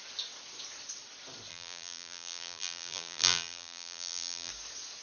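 Battered fish fillets frying in shallow oil in a pan: a steady sizzle with scattered small pops and crackles, and one louder sharp click about three and a half seconds in.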